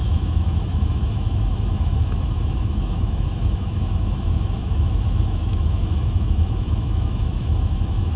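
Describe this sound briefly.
Steady low rumble of city street traffic.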